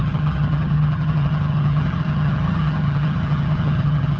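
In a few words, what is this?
snowmobile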